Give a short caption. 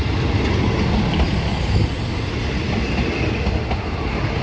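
Diesel railcar train passing close by on the track.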